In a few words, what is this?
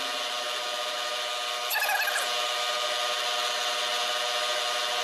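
milling machine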